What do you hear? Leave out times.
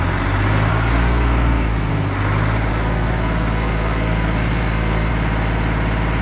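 Deutz D40 06 tractor's air-cooled diesel engine idling.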